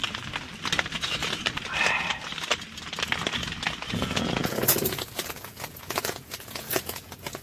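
Wood fire burning in a small camping wood stove: irregular crackles and pops over a low steady rumble of the fire, which swells briefly about halfway through.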